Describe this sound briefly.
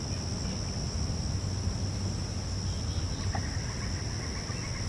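A steady high-pitched insect drone over a low background rumble.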